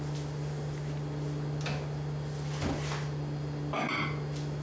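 Steady low hum with a brief ceramic clink about four seconds in, as a bowl is lifted off a stack of plates and rings for a moment.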